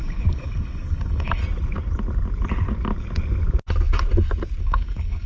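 Wind and water noise on a small fishing boat at sea: a steady low rumble with scattered light knocks and clatters. The sound drops out completely for a moment a little past the middle.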